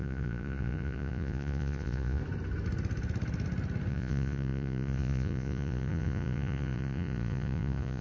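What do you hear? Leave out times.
A steady low rumble that runs on without a break, with faint higher tones above it.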